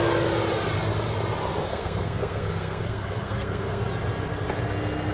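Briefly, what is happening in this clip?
Electric RC scale model F4U Corsair with a three-blade propeller passing low overhead.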